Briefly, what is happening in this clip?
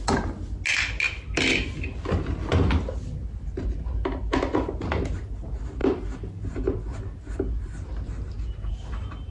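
Screwdriver working screws out of the back panel of a subwoofer cabinet: faint clicks and scratches.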